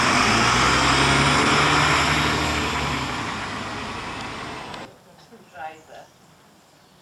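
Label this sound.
bus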